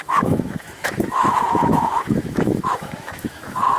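A runner's hard breathing while running, a short breath then a long one roughly every two and a half seconds, over running footfalls about three a second.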